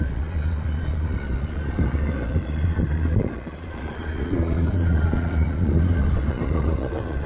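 Double-stack container well cars of a freight train rolling past at speed: a steady low rumble of steel wheels on rail with a faint high ringing, and a couple of heavier knocks about three seconds in.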